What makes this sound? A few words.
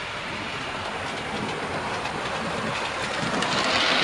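model train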